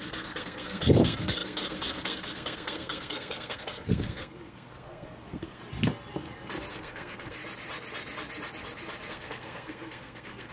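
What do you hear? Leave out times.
Sharpie King Size marker rubbing and scratching across paper in quick back-and-forth strokes, filling in an area with solid black.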